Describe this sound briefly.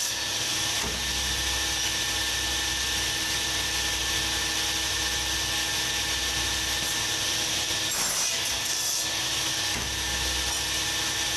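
A motor-driven workshop machine running steadily with a constant hum and a low rumble.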